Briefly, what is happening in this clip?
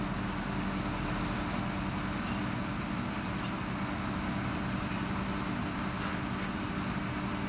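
Heavy potato-harvesting machinery running steadily with a strong low engine hum.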